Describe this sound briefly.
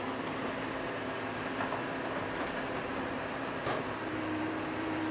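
Komatsu PC200 hydraulic excavator's six-cylinder diesel engine running steadily under load as it loads and digs, with a few knocks.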